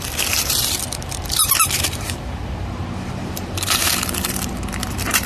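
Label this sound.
squeaky toy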